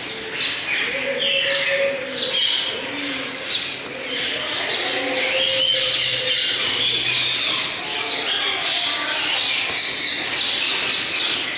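Many small birds chirping and twittering at once, with quick high chirps overlapping one another throughout.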